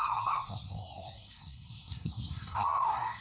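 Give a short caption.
Zebra dove (perkutut) cooing.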